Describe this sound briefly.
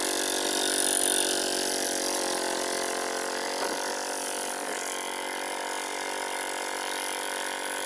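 Single-cylinder diesel engine of a two-wheel hand tractor on float-drum wheels running steadily under load while working a flooded rice paddy.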